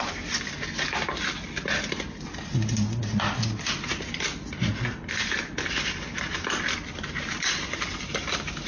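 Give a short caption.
Packaging of a Quad Lock phone ring being handled and opened: irregular sharp clicks and crinkles of plastic and cardboard, with some tearing.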